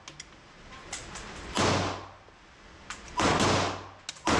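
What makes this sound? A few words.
handgun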